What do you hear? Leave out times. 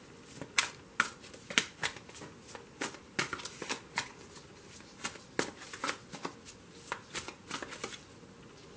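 A tarot deck shuffled by hand.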